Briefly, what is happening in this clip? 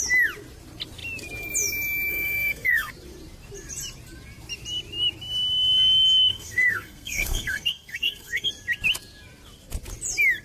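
Common iora singing.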